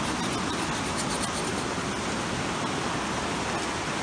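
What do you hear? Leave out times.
Steady rush of a fast, flooded river.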